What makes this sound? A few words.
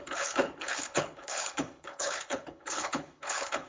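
ratchet wrench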